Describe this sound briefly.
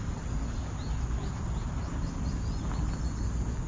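Outdoor garden ambience: a steady high-pitched drone, like insects, over a low rumble, with a few faint bird chirps.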